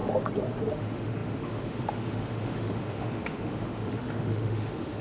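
Underwater ambience: a steady watery wash with a few faint clicks, and a brief rise in hiss near the end.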